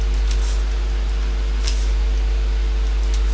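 Steady low electrical hum, with a few faint clicks spread through it.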